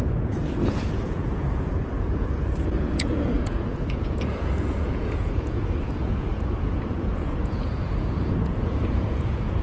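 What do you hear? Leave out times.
Steady low rumble inside a jet airliner's cabin as the plane taxis, with a few light clicks.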